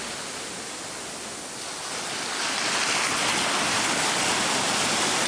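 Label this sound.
ocean waves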